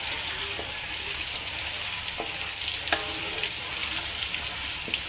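Shrimp sizzling steadily as they deep-fry in hot oil in a metal wok, stirred with a wooden spatula. One sharp knock about two and a half seconds in.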